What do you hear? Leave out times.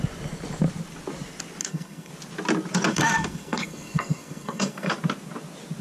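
Handling noise, footsteps, clicks and knocks from a person moving about and opening a shed door.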